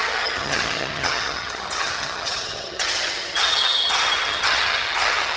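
Spectators in a sports hall keeping a steady rhythm of sharp thumps, about two a second and echoing in the hall, over a continuous crowd noise.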